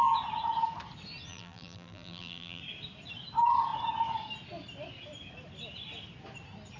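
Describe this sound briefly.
Zebra dove (perkutut) cooing.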